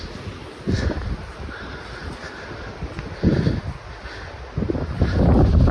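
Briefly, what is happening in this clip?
Wind buffeting the microphone in uneven gusts.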